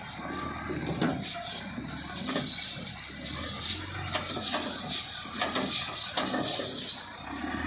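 Soil and clods pouring from a front loader's bucket into a tractor trolley: a run of clattering knocks and thuds, the loudest about a second in, dying away near the end. A tractor engine runs low and steady underneath.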